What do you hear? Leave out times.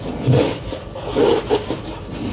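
Pencil drawing on heavy Arches watercolour paper: a few short, soft scratching strokes at irregular intervals.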